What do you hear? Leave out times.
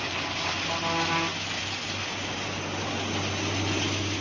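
Three-phase electric coconut-husk shredder running, with coconuts being fed into its hopper and ground to coir.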